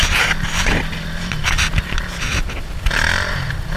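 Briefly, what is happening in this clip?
Honda dirt bike riding past on a dirt track.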